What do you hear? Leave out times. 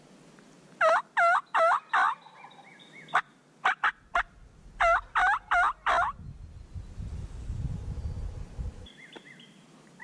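Turkey calling: several runs of loud, quick notes.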